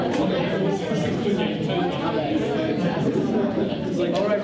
Boone, NC, USA - A Quiz in Sanford Hall
The sounds of a quiz being taken.
23 September 2015, ~14:00